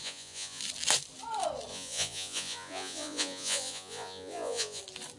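Packaging crinkling and tearing as a small parcel is pulled open by hand, in a run of short rustles and rips.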